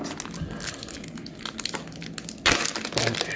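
Foil trading-card pack crinkling in the hands and being torn open, with the loudest rip about two and a half seconds in, followed by more crackling of the foil.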